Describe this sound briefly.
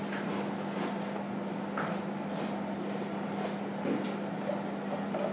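Scattered light clicks and taps of a metal palette knife working oil paint on a stretched canvas and palette.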